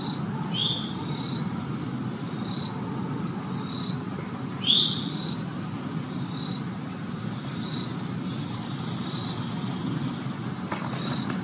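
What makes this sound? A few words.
insects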